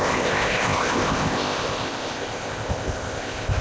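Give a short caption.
Ocean surf washing onto a sandy beach.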